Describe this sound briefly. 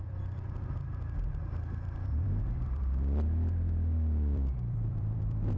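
Car engine and road noise heard inside the cabin with the windows up, a heavy low rumble. The car slows through a toll booth.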